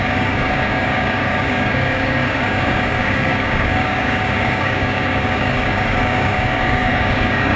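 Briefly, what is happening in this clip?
Boat engine running steadily: a constant, unchanging hum with several steady tones.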